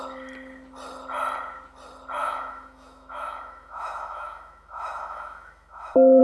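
A person breathing heavily and quickly, about one breath a second, over a faint low tone that fades out. Near the end a loud, steady ringing tone of several pitches starts abruptly.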